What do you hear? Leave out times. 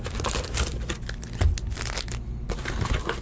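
Foil trading-card packs and their wrapping crinkling, rustling and tearing as they are handled, taken out of a cardboard hobby box and stacked, with irregular clicks from the handling. The noise comes and goes.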